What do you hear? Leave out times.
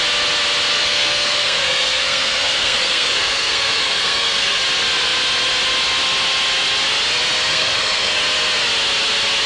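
Electric motors and propellers of an FPV quadcopter, recorded from its onboard camera: a steady buzzing whine over a loud hiss, its pitch rising and falling as the throttle changes.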